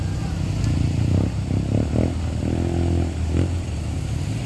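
Steady low rumble of an idling truck engine close by, running on without change.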